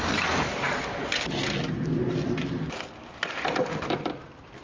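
Fixed-gear bike tyres rolling on concrete, with sharp knocks and thuds as the bike drops off ledges and lands. The loudest cluster of impacts comes about three to four seconds in.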